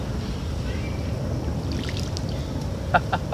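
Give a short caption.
Steady low outdoor rumble, like wind.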